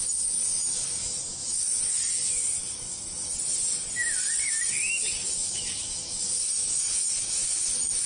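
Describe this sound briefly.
A steady high-pitched insect chorus, crickets or similar.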